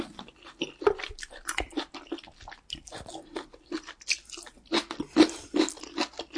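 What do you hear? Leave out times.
Close-up eating of spicy beef brisket soup with noodles: wet chewing and biting throughout.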